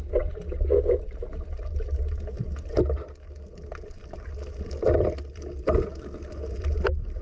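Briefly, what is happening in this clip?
Underwater sound picked up by a camera submerged in the sea: a steady low rumble of water movement, with scattered sharp clicks and knocks.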